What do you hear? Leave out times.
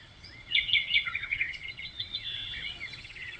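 Several birds singing outdoors: many short chirps and rapid high trills coming in bursts, over a faint steady background noise.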